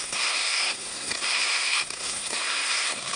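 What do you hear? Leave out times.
Ultrasonic vibrating sieve running.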